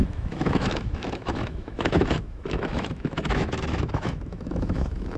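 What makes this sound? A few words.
footsteps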